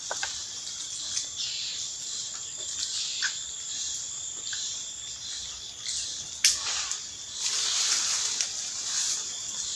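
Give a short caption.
Forest ambience: a steady high-pitched insect chorus.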